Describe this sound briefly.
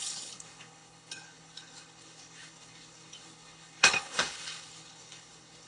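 A hot skillet being cleaned out.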